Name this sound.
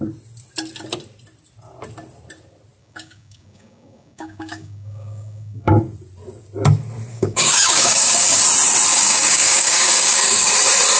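faucet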